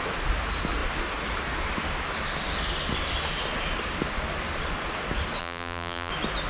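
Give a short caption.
Small songbirds singing quick, high trilled phrases, over and over, above a steady outdoor hiss.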